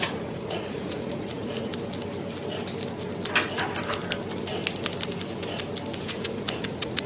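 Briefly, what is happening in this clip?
Serotine bat chewing its food noisily with its mouth open.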